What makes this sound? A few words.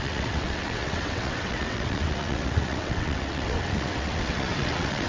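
ocean surf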